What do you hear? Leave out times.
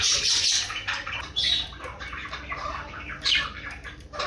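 Budgerigars chattering and warbling without a break, with louder, harsh squawks now and then.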